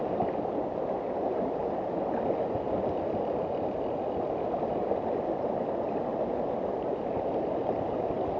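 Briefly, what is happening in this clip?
River current rushing and gurgling over stones: a steady flowing noise.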